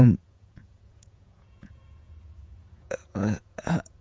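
A man's voice ending a word, then a pause of near silence for about three seconds, then a few short, soft breaths and mouth sounds as he begins to speak again.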